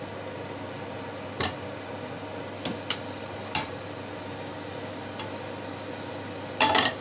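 A frying pan handled on a gas hob: several sharp clicks and knocks of the pan against the metal pan supports, with the loudest clatter near the end, over a steady hiss.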